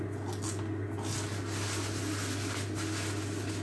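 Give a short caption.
A person chewing garlic bread close to the microphone.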